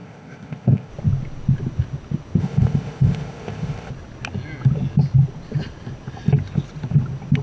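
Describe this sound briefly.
Knocks and thumps on a bass boat's carpeted deck and hull over a steady low hum.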